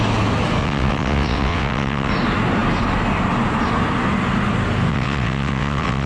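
Steady background rumble and hiss with no clear events, of the kind heard in an ambience with road traffic.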